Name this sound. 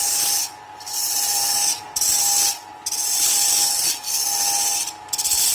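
wood lathe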